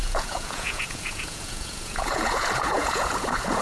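A large hooked fish thrashing and splashing at the water's surface close to the bank, a few faint splashes at first, then heavy, continuous churning from about two seconds in.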